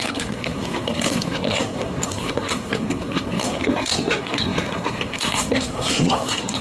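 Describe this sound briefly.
Close-miked chewing of momos (dumplings).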